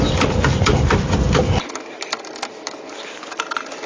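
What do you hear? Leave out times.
Light clicks and taps of a screwdriver and stiff wire being worked at a circuit breaker's terminal as the wire is tightened down.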